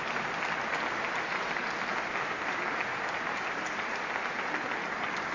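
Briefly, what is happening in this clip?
Concert audience applauding steadily.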